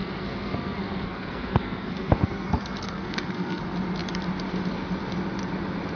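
Engine and road noise heard inside the cab of a moving truck: a steady drone, with a few sharp knocks or rattles about one and a half to two and a half seconds in.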